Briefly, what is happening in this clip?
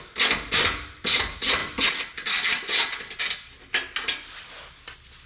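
Hand ratchet clicking in quick repeated bursts as it backs out the bolts holding the exhaust heat shield.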